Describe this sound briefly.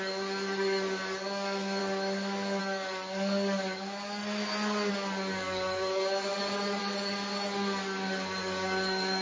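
Electric random orbital sander running steadily as it sands the wood of a cricket bat, a continuous motor whine.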